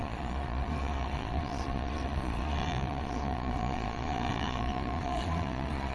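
Colas Rail Class 66 diesel locomotive approaching slowly at the head of a railhead treatment train, its two-stroke V12 engine giving a steady low rumble, with a thin whine that drifts slowly down in pitch.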